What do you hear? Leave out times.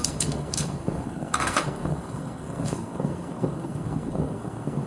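Oga-binchotan charcoal burning in a charcoal starter over an alcohol stove.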